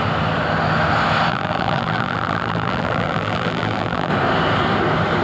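Case IH 9230 Axial-Flow combine running while it cuts wheat: a steady, even drone of its engine and threshing machinery.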